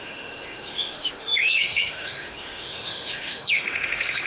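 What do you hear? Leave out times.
Birds calling and singing, many short chirps, buzzy trills and high whistles overlapping one another without a break.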